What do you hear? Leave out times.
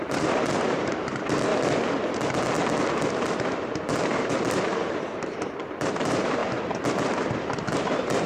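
Fireworks display: a dense, continuous barrage of launches, bangs and crackling, with sharp reports following one another almost without pause.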